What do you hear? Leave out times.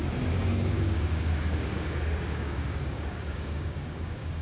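Street traffic.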